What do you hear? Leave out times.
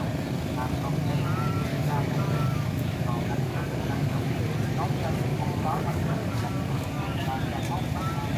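Motorbike and scooter traffic running steadily, with many people talking at once in the background.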